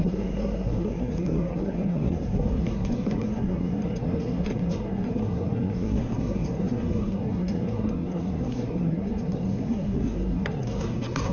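A steady low rumble with a faint hum. A few light clicks and rustles come from thin Dyneema line being handled and pulled through a lashing.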